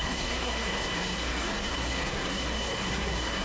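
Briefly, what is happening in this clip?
Steady hiss and electrical hum of an air traffic control radio feed with nobody transmitting.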